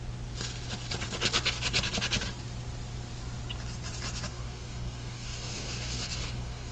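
Paintbrush bristles scratching in three short bouts, the longest about half a second in, over a low steady hum.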